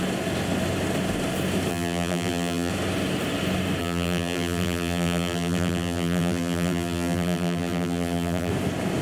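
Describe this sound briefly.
Kubota DC-70 rice combine harvester running steadily under its diesel engine, an even, unbroken engine drone.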